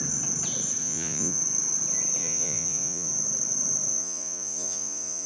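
Steady high-pitched drone of a rainforest insect chorus, in two high bands, with a slight change about three and a half seconds in and a few faint clicks near the end.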